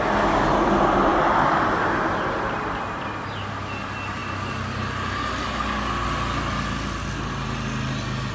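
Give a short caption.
Road traffic noise.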